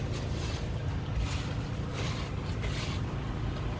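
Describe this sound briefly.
A steady low rumble.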